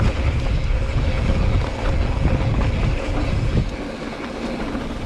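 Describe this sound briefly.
Mountain bike ridden over rough ground, heard from on board.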